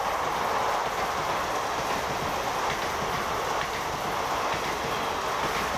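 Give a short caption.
Passenger train's horn sounding in several blasts as it approaches.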